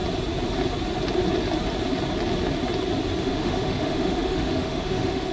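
Bunsen burner flame burning with a steady, even rushing noise while a copper wire glows green in it.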